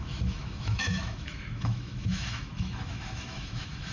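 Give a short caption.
Kitchen knife slicing through a peeled melon and knocking on the cutting board: scattered soft thuds and scraping strokes.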